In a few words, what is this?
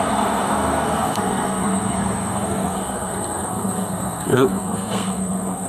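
honeybees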